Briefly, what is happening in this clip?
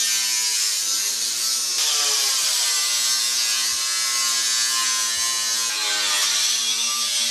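Angle grinder cutting a section out of a Honda Civic's underbody sheet metal, its whine sagging and recovering as the wheel bites.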